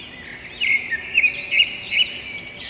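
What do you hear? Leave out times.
Several wild birds singing and calling together, an overlapping chorus of short chirps and whistled notes.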